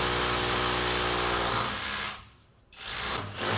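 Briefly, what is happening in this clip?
Electric drill boring into the wall, run in bursts.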